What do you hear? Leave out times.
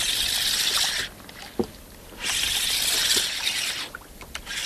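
Spinning reel being cranked in spells to wind in a hooked fish.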